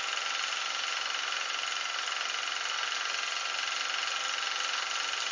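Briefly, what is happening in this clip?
Small toy live-steam engine running steadily, a continuous mechanical whirr with a hiss.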